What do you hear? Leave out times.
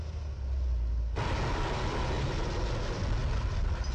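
Truck engine and traffic hum.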